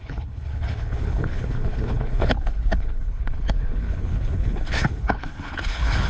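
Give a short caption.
Open-top double-decker tour bus driving along a highway: a steady, loud low rumble of wind buffeting the microphone on the open upper deck, mixed with the bus's running noise.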